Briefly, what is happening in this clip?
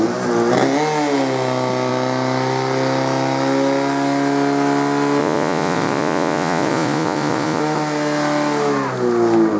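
Portable fire pump engine running steadily.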